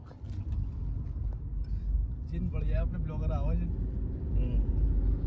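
Low, steady rumble of a car's engine and tyres heard from inside the moving car's cabin, starting a little under half a second in. A man's voice is heard briefly in the middle.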